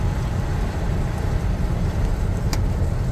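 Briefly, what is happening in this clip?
Steady low rumble of vehicle, road and wind noise picked up by a dash camera's microphone behind a convoy of heavy snowplows, with a few faint ticks scattered through.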